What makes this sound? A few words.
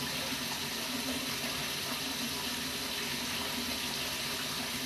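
water tap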